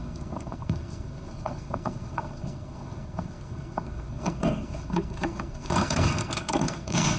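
Scattered light clicks and taps of hands fitting a dimmer into a wall box and snapping a plastic wall plate on, with a louder run of clicks near the end.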